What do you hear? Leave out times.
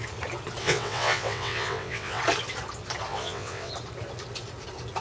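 Shallow water in a plastic kiddie pool splashing and sloshing as several dogs wade through it, with irregular short splashes and knocks all through.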